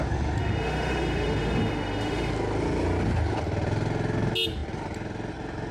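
Road vehicle's engine running steadily on the move, with one short horn beep about four and a half seconds in.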